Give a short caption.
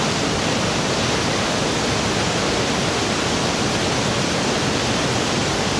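Steady rushing of a waterfall pouring into a pool, an even hiss that holds without change.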